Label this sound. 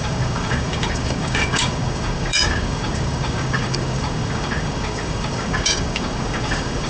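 tweezers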